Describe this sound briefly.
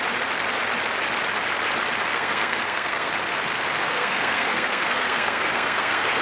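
Theatre audience applauding steadily, growing gradually louder.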